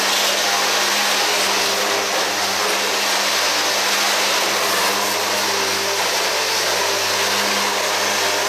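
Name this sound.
vacuum cleaner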